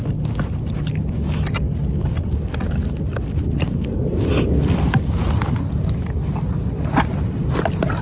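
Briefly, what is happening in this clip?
Canvas jacket rustling and rubbing right at the phone's microphone, with a steady low rumble, as a man works on a burst water pipe.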